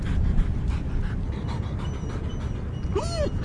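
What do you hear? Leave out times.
Saluki panting rapidly close to the microphone.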